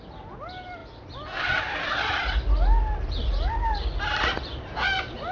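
Macaws calling in an aviary: a steady run of short squawks that rise and fall in pitch, about two a second, with harsher, noisier screeches mixed in about one and a half seconds in and again near the end. A low rumble on the microphone runs under the middle stretch.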